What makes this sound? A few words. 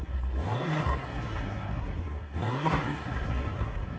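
car engine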